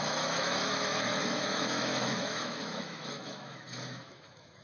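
Off-road rock buggy's engine revving hard as it drives out of the water and climbs a rock ledge. The engine eases off about two and a half seconds in, surges briefly once more, then falls quieter near the end.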